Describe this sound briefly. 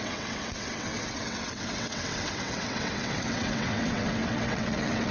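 Metal-cored wire MIG welding arc running steadily at 30 volts and 6.5 metres of wire per minute, laying a weld around a thick steel cylinder barrel.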